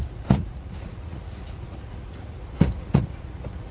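A fist thumping a black mounting bracket against a car's interior side trim panel, pressing its double-sided tape down. There are four blows in two pairs, one pair just after the start and the other near the end.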